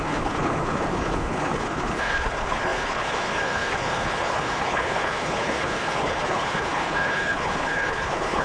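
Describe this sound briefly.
Heavy equipment diesel running steadily under a Cat 395 excavator being moved.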